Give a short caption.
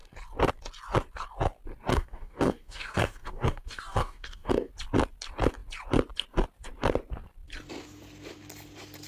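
Close-up chewing of crushed ice.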